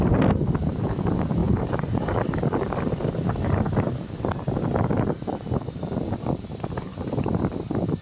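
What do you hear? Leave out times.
Wind buffeting the microphone during an outdoor walk.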